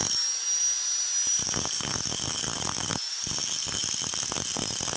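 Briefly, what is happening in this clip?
Angle grinder running at full speed, its abrasive disc grinding the edge of a steel cleaver blade. A steady high whine that sags in pitch for a moment each time the disc is pressed into the steel.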